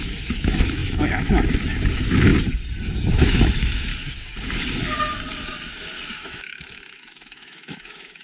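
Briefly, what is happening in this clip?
Mountain bike riding over a rough, rocky trail: tyres and frame rattling with scattered knocks, over a low rumble of noise.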